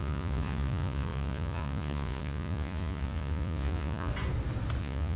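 Outdoor street ambience: a steady low rumble, with scattered light ticks and taps over it.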